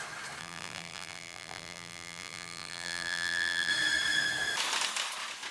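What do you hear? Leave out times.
Paris Métro train running through a tunnel, heard from inside.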